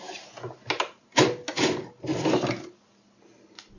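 Metal drive sled scraping and rubbing as it slides in a Mac Pro 1,1's hard-drive bay, in several bursts with small clicks, ending about three seconds in. A single faint click follows near the end.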